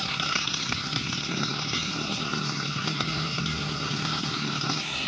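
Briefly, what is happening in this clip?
Stihl MS 382 two-stroke chainsaw running at high revs as it cuts into the trunk of a standing tree to fell it. The engine pitch dips and climbs back up several times, and the sound changes abruptly a few times.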